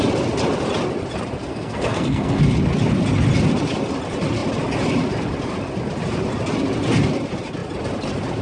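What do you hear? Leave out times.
Open-top safari jeep driving on a rough dirt track, heard from inside the vehicle.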